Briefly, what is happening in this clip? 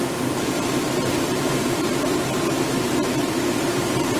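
Steady loud rushing noise with a faint steady hum in it, starting abruptly and never changing.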